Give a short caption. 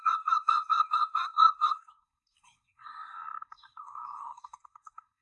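Zebra dove (perkutut) singing.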